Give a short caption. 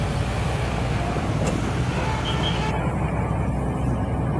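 Heavy haulage truck's diesel engine running steadily as it hauls a lowboy trailer past, a continuous low engine noise mixed with general road traffic.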